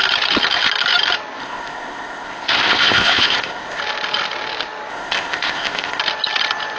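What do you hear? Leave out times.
Rapid metallic clicking, sped up, as a tool turns the spring-seat rings of a Blitz coilover to raise the ride height. It comes in two dense runs.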